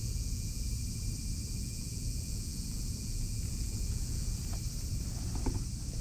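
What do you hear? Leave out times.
Steady outdoor background: a constant low rumble and a constant high hiss, with a few faint clicks.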